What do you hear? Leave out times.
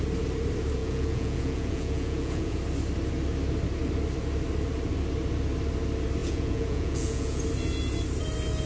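Cabin noise of a LiAZ-6213 articulated city bus driving along a wet road: steady engine and road rumble.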